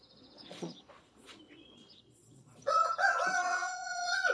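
A rooster crowing once: a single long call, held for about a second and a half near the end, dropping off as it ends.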